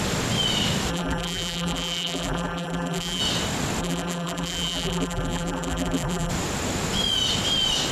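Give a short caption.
Insect chorus.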